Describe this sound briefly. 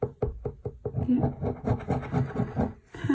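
A coin scraping the silver coating off a paper scratch card on a wooden table.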